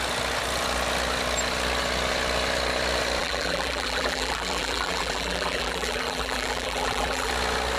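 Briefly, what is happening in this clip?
Vintage farm tractor engine running steadily, with a low rhythmic pulsing.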